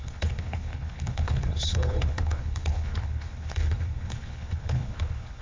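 Computer keyboard keys clicking in quick, irregular keystrokes as code is typed.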